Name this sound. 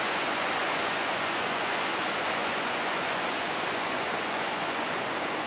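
river rapids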